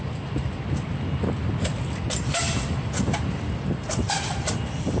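Trials bike hopping on its rear wheel along a stone ledge: a run of sharp knocks and clicks from about two seconds in as the tyre lands and the bike is jerked about, some with a short ringing after. Under it, a steady low rumble of city traffic.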